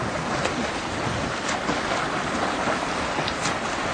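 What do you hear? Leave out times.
Choppy sea water sloshing and splashing close by, with wind on the microphone and a few small sharp splashes now and then.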